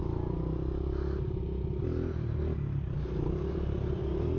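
A 70cc pit bike's small single-cylinder engine running at a steady cruise, heard close from the rider's seat, with a brief dip in revs about two seconds in.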